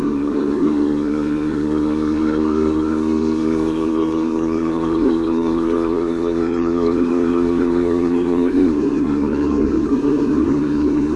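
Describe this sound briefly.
Honda motorcycle engine running under throttle at highway speed.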